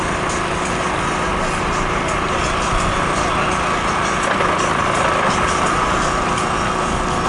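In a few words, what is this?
engine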